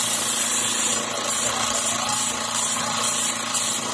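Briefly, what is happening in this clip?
Small air compressor feeding an airbrush, running with a steady mechanical hum and a hiss of air.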